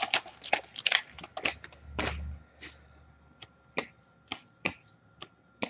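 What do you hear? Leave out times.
A trading-card pack wrapper crinkles and rustles as it is opened.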